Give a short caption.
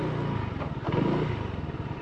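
Honda Click 160 scooter's single-cylinder engine riding slowly, its note rising and falling several times with the throttle.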